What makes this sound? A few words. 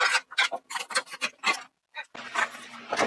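handling noise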